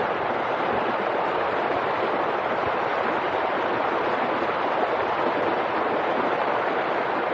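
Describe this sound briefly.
Mountain river rushing over rocks: a steady, even rush of cold water.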